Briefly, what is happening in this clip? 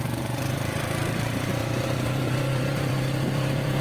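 Benelli Motobi 200 EVO's single-cylinder engine running under way, heard from the handlebars.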